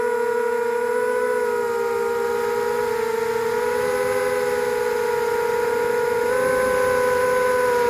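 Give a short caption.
Brushless 2204 motors and propellers of a small RC multirotor whining steadily, heard from the onboard camera.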